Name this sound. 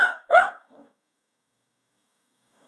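dog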